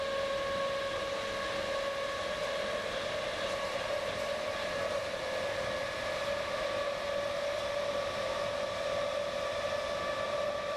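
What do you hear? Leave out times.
Class 319 electric multiple unit's traction motors whining loudly over rail noise, heard from inside the carriage. The whine is a steady chord of tones that slowly rises in pitch as the train gathers speed.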